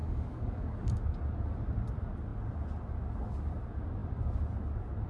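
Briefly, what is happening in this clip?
Interior driving noise of a 2024 Toyota Grand Highlander on the move: a steady low road and tyre rumble with a light haze of wind, and a few faint ticks scattered through.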